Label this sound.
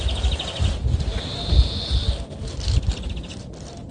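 bird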